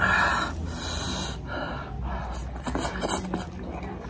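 A person slurping spicy instant noodles off chopsticks: several short, noisy sucking intakes of air, loudest in the first second and again in the middle.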